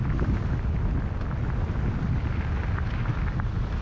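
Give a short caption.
Wind buffeting a helmet- or bike-mounted action camera's microphone during a mountain-bike ride: a steady low rumble, with tyre noise and scattered small rattles and ticks.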